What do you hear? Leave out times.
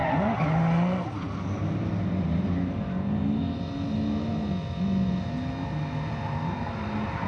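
A drift car's engine revving up and down again and again while its tyres squeal and skid through a slide.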